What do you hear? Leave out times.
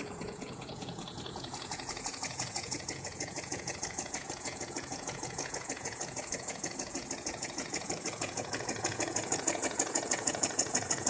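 Small homemade single-cylinder steam engine running on steam from a can boiler, on its first run.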